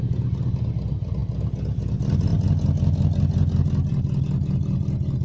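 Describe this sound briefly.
Cadillac convertible's V8 being started.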